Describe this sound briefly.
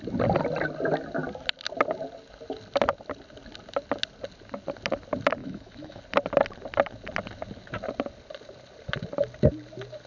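Water sloshing and gurgling around a submerged camera, with many short sharp clicks and knocks scattered throughout.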